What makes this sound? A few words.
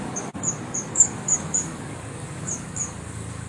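swiftlet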